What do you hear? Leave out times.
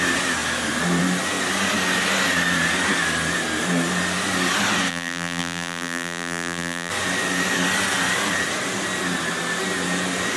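Upright vacuum cleaner running steadily with a high motor whine, pushed back and forth across a low-pile rug and hardwood floor.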